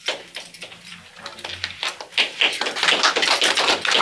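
Scattered hand claps from a small audience, thickening into steady applause about two seconds in.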